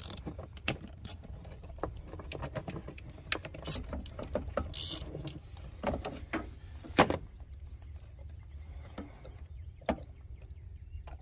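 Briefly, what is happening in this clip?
Socket ratchet clicking in irregular runs while a bolt on a 2002 Toyota Prius's air cleaner box is worked loose.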